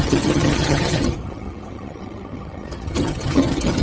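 PUNAM sewing machine stitching fabric with a steady run of needle strokes. It stops a little over a second in and starts stitching again about three seconds in.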